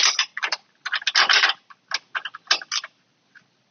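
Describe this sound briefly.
Socket ratchet wrench clicking in quick runs as the clamp bolts on a reverse-osmosis membrane housing are tightened.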